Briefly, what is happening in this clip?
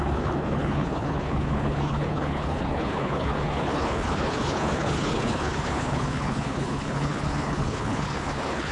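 Ocean surf washing up the beach, with wind on the microphone.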